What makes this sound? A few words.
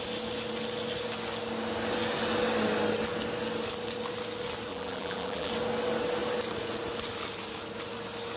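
vacuum cleaner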